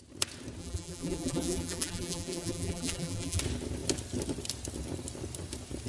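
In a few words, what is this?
wood fire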